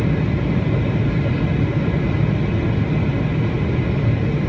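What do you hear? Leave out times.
Steady cabin noise inside a Boeing 777-300 in flight: an even, low rumble of the jet engines and the air rushing past, with no change in pitch or level.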